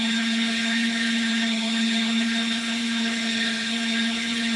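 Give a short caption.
Handheld rotary tool running steadily with a high whine, grinding hardened modelling filler on a tiny diecast bumper.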